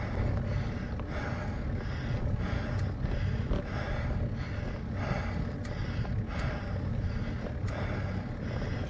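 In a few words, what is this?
breathing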